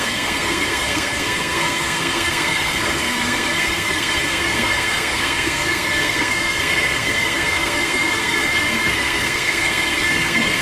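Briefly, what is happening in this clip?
Small battery-powered DC motor water pump running steadily, a constant high-pitched whine as it draws water through a clear plastic tube.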